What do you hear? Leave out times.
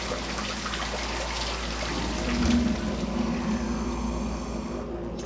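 Steady watery rushing noise.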